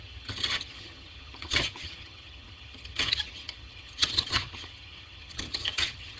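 Chef's knife chopping green chillies finely on a wooden cutting board: uneven knocks of the blade striking the board, often in quick pairs with pauses of about a second between.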